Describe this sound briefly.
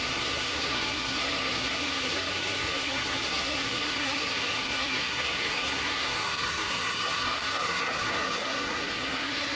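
Vehicle engine idling steadily.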